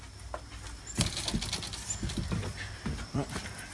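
Footsteps: a run of irregular, soft footfalls starting about a second in and lasting about two seconds, as a person steps out of a camper trailer and walks on grass, over a low steady rumble of wind or handling noise on the microphone.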